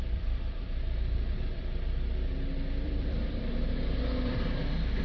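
Renault Trafic diesel engine idling steadily, heard from inside the cab, with a low hum and even noise throughout.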